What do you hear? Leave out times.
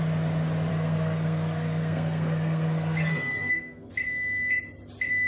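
LG MH-6344B microwave oven running with a steady hum and no arcing or crackling from its newly replaced mica waveguide cover.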